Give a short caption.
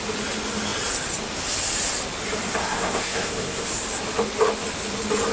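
Steady hiss with a faint low hum, broken by a few short bursts of higher hissing.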